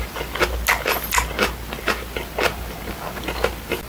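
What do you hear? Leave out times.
Close-up chewing and crunching of a raw green chili pepper: an irregular run of crisp bites and crunches.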